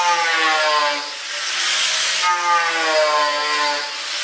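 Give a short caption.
Angle grinder with a 100-grit sanding disc running against foam, its motor whine repeatedly dipping and recovering under the hiss of the disc.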